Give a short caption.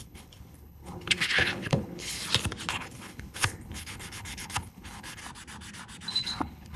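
Several short bouts of rubbing and scraping as a clear plastic nail-stamping scraper card is wiped clean with a napkin, cleaning it before the next layer of stamping polish.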